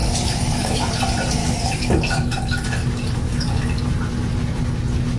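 Semogue 830 boar-bristle shaving brush swirled over a lathered face, a soft wet crackling and squishing of Mitchell's Wool Fat soap lather being built up with light strokes.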